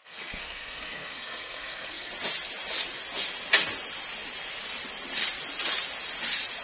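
Soft brushing strokes of a broom sweeping a bamboo slat floor, roughly every half second, with one sharper click about three and a half seconds in. Behind them runs a steady high-pitched drone of forest insects. The sound cuts out briefly just after the start.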